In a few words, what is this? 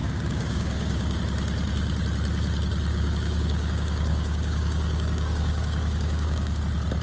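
aircraft engine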